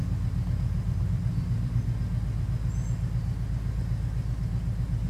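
A steady low rumble, with a brief faint high chirp about three seconds in.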